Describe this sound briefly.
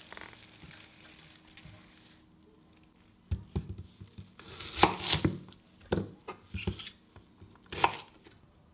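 Chef's knife chopping an onion on a wooden end-grain cutting board.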